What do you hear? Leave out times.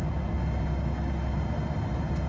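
Cabin noise of a Pilatus PC-24 business jet taxiing after landing. Its Williams FJ44 turbofans run at low power, giving a steady hum and a faint whine over a heavy low rumble.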